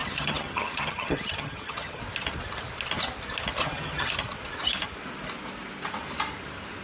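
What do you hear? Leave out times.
Heavy-duty shoe sole stitching machine running, its needle mechanism clacking in quick irregular clusters of sharp clicks over a steady low hum.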